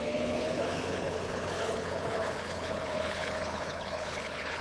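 Suzuki Jimny's engine running steadily at low revs as it drives across mud, its hum drifting slowly up in pitch.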